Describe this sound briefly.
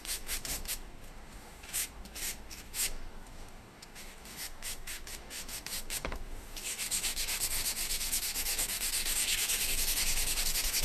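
Charcoal stick scratching on drawing paper in short strokes.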